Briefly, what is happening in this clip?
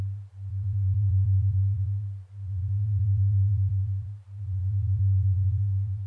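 Binaural-beat tone for delta-sleep brainwave entrainment.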